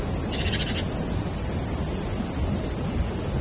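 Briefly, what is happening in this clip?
Crickets trilling in one steady, high-pitched chorus.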